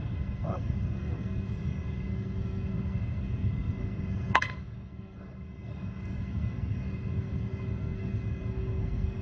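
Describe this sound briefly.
Two slowpitch softballs struck by a brand-new Miken Freak Platinum 12 composite bat.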